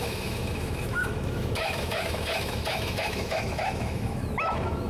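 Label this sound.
lure machine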